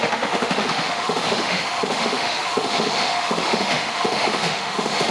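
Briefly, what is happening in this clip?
Long container freight train hauled by an EF66 electric locomotive passing close by.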